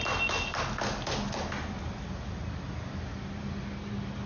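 A few people clapping their hands, irregular claps that die away about one and a half seconds in, leaving a steady low hum.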